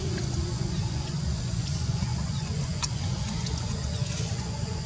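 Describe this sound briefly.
Outdoor ambience in trees: a steady low rumble with a few faint sharp clicks and faint high chirps, and no clear animal call.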